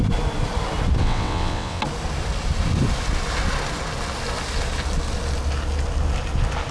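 Wind buffeting and a low road rumble on a bicycle-mounted action camera's microphone while riding, with one sharp click about one and a half seconds in.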